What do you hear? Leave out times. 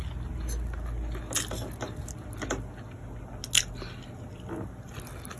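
A person chewing a mouthful of chicken and rice close to the microphone, with scattered small clicks and smacks.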